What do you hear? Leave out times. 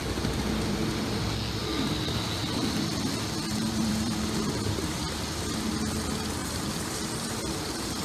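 Z-scale model trains running on the layout: a steady whir of small locomotive motors and wheels rolling on the track, with a faint shifting whine.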